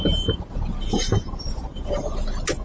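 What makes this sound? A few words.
reversing alarm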